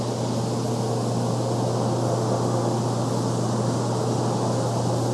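Steady machinery hum of a factory floor: a constant low hum under an even rushing noise, unchanging throughout.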